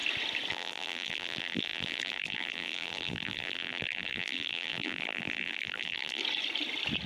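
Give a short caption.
Shallow sea water recorded underwater: a steady, crackling, trickling wash, dotted with many small clicks.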